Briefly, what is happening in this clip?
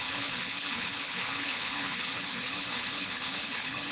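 MIG welding arc on aluminium from a Grovers Energy MIG 200 set running in double-pulse mode.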